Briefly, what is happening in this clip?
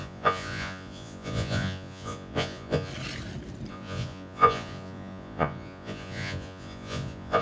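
Wooden spatula stirring and tossing a dry mix of instant noodles, chickpeas and chopped vegetables in a glass bowl. It makes irregular scraping and rustling, with sharp clicks where the spatula strikes the glass.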